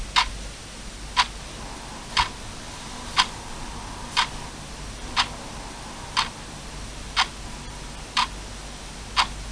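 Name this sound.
clock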